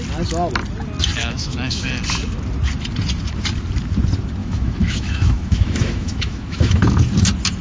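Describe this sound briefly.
Steady low rumble aboard a fishing boat at sea, with scattered sharp clicks and faint voices in the background.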